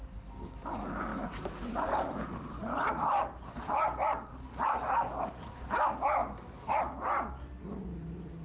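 Small dog growling, then barking sharply in quick pairs, about five pairs of barks over four seconds.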